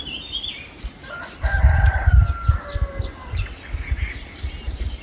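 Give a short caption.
A rooster crowing, with small birds chirping over a quiet background.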